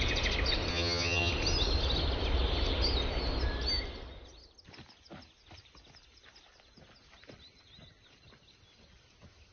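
Many birds chirping over a loud rushing noise, which fades out about four and a half seconds in. Then a steady high-pitched insect buzz, with faint bird chirps and soft footsteps.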